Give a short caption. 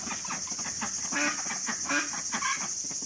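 Hungry domestic ducks quacking loudly and repeatedly in a flock as they wait for and get their feed.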